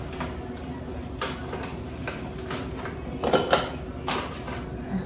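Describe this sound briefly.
Frozen whole strawberries dropped by hand into a small plastic personal-blender cup.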